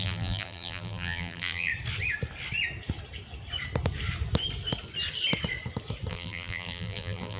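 Small birds chirping in short phrases of repeated, hooked notes, faint and at a distance. Scattered sharp clicks and crackles and a low rumble run underneath.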